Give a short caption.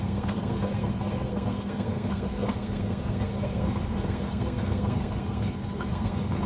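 Steady low hum with a constant high hiss over it, unchanging throughout, with no distinct knocks, calls or other events.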